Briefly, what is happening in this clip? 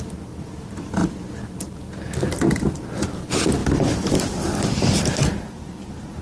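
Small folding pocket knife cutting along packing tape on a TV box.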